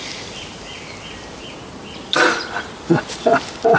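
After about two seconds of quiet, a man laughs in short breathy bursts, about four of them, each falling in pitch.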